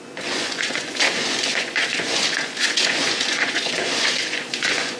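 Hands tossing and mixing dry muesli of oat and rye flakes in a white plastic bowl: a continuous dry rustling of flakes with small crackles and clicks. It fades shortly before the end.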